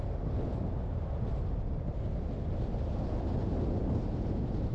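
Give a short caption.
Steady low rumble of a car driving along a road: tyre and road noise mixed with wind buffeting the microphone.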